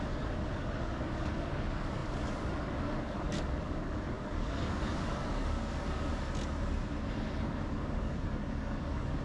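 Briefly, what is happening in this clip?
Mercedes-Benz Actros L truck driving along: a steady low engine and road rumble, with a few brief whooshes along the way.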